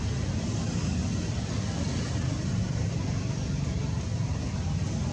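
Steady outdoor background noise: a low rumble with an even hiss above it and no distinct events.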